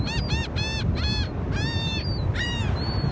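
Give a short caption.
Laughing gull calls.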